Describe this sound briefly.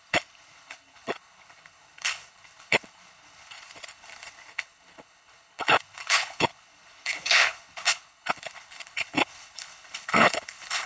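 Handling a plastic Blu-ray case and picking at its shrink wrap: scattered light clicks, taps and plastic crinkles.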